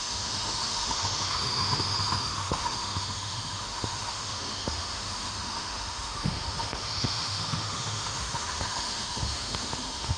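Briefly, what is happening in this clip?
Hornby 9F 2-10-0 model locomotive running on track: a steady whirring of its electric motor and gears with the wheels rolling on the rails, and irregular clicks over the rail joints.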